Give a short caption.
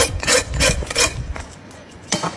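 Hoof rasp filing a horse's hoof wall in short runs of back-and-forth strokes.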